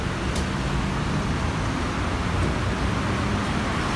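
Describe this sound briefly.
Road traffic.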